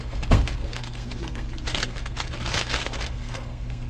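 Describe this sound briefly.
Newborn Clumber spaniel pup suckling at its mother's teat: faint, irregular clicks and smacks.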